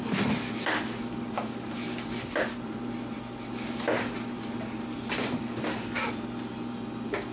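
Knife paring the rind off a green honeydew melon over a wooden cutting board: sharp clicks and scrapes of the blade, about nine scattered strokes, over a steady low hum.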